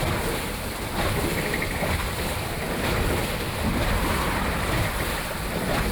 三星鄉大隱村, Yilan County - Waterwheel
Waterwheel, Hydro, Small village, Traffic Sound
Sony PCM D50+ Soundman OKM II